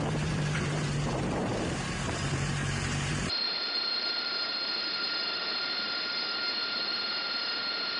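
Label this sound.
jet engine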